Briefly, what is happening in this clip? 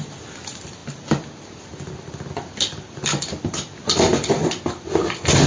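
Cardboard printer box being cut open with scissors and its flaps pulled back.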